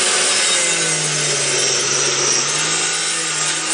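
Small benchtop table saw running and ripping a board of beech, a loud, steady motor whine with cutting noise, the pitch sagging slightly while it cuts. Near the end the pitch falls as the saw winds down.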